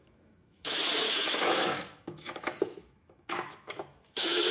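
Cordless drill running in two bursts of about a second each, driving a bolt through a universal socket adapter to tighten a wobbly wooden stool leg. A few light clicks come between the bursts.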